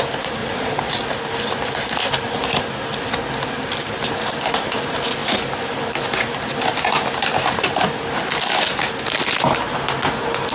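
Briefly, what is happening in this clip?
A small cardboard blind box handled in the hands gives scattered clicks and scrapes.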